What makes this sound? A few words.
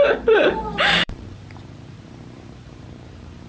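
kitten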